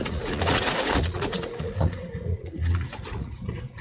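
Rustling and handling of plastic packaging and small items, with a couple of light knocks about one and two seconds in.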